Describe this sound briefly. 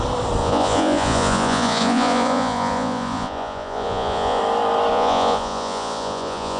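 Rally cars on a gravel forest stage, engines revving hard and dropping back as they change gear through the approach and pass. The engine note rises and falls repeatedly and changes abruptly several times between passes.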